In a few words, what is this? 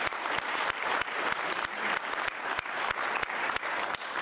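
applause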